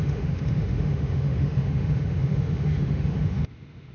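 Steady low rumble of a Boeing 737's cabin while the airliner is parked at the gate with its ventilation running. It drops suddenly to a much quieter, even hum near the end.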